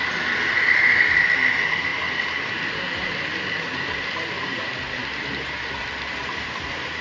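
Model trains running on a model railway layout: a steady rumble of wheels on track with a motor whine, loudest about a half to one and a half seconds in, then easing off.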